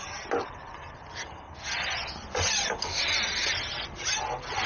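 Rubbing and scraping from a carbon fishing pole being handled while a hooked fish is played, with a sharp click about half a second in and several rustling bursts after two seconds.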